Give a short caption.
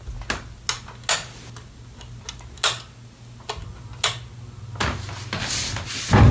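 Casablanca Four Seasons III ceiling fan motor running on high with a steady low hum, over which come irregular sharp clicks and knocks.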